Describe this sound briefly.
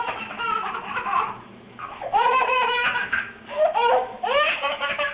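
A baby laughing in about six high-pitched bouts, with short breaks between them.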